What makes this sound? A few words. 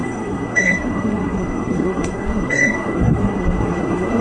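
air conditioner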